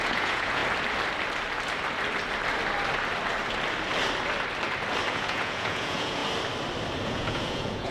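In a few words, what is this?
applause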